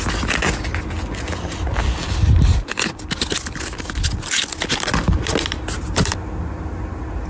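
Paperboard cosmetics boxes being handled and one opened, with scraping and crinkling of the card and sharp taps and clicks as a glass serum bottle is taken out; a dull thump about two and a half seconds in. The handling stops about two thirds of the way through, leaving a steady low hum.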